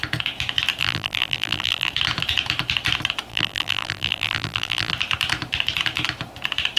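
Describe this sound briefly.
Continuous fast typing on an Odin Aurora65 mechanical keyboard with a carbon fiber plate and lubed NK Cream switches: a dense run of key clacks.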